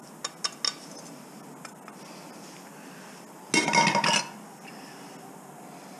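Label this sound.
power drill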